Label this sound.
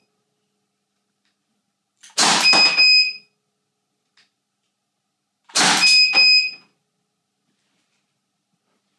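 air pistol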